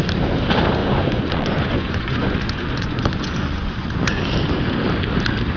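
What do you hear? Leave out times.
Wind rushing over a helmet-mounted action camera's microphone during a fast mountain bike descent, a steady low rumble with many short clicks and rattles from the bike on the rough, wet dirt trail.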